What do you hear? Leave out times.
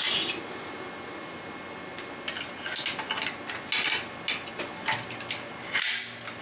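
Metal lock pick and tension tool working the pins of a worn pin-tumbler lock cylinder.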